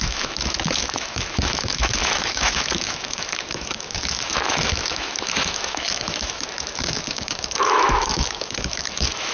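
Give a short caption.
Boots crunching and shuffling in deep snow.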